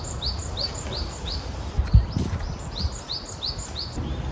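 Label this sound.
bedding, bird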